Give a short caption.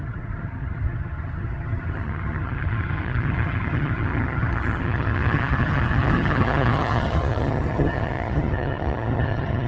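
Norfolk Southern westbound intermodal train led by an EMD SD70ACe with GE units behind, approaching and growing louder as the diesel locomotives run past.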